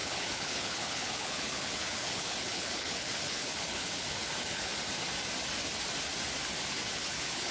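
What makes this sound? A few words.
waterfall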